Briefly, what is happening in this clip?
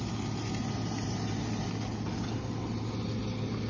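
Hitachi hydraulic excavator's diesel engine running steadily while the machine digs, heard close up from on the machine.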